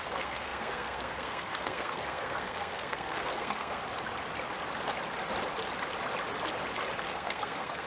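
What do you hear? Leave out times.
Shallow river running fast over stones and pebbles: a steady rushing babble sprinkled with small splashes and trickles.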